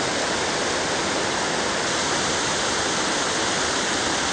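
Floodwater from a burst dam rushing past in a muddy torrent: a steady, unbroken rush of water.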